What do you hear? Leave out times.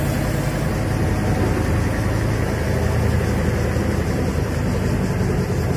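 Diesel engines of heavy earthmoving machinery and dump trucks running, a steady low drone throughout.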